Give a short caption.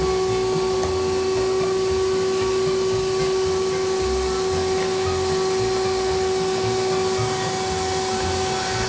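Canister wet-and-dry vacuum cleaner running steadily with a strong whine, its hose nozzle sucking up drilling dust from aerated-concrete blocks along the base of a wall; the whine wavers briefly a few times as the nozzle moves.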